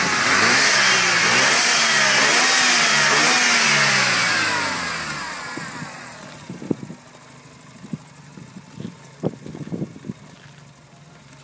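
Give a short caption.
Mazda RX-7's 13B twin-turbo rotary engine.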